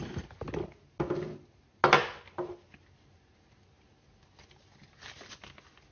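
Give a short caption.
Handling noises at a workbench: rustling and scraping as a fabric work glove is pulled on and the pistol part and screwdriver are picked back up.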